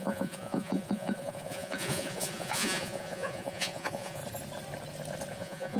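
A wooden spoon stirring mutton curry in a clay handi, knocking against the clay pot in a quick run of taps, then more scattered knocks. A louder clatter comes near the end.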